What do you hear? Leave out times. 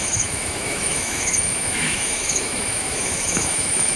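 Insects in grassland: a steady high-pitched buzz.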